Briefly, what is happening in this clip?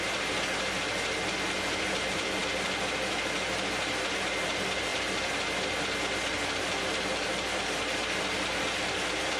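MBO T49 buckle paper folder running at full speed, feeding and letter-folding sheets: a steady, dense mechanical clatter of rollers and belts with a constant high whine.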